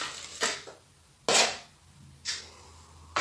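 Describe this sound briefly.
A metal spoon scraping and knocking against bowls as whipped egg-white meringue is scooped from one bowl into another: a handful of short scrapes.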